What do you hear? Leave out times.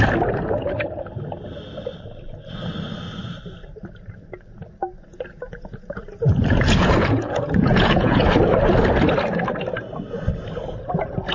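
Scuba diver breathing through a regulator underwater.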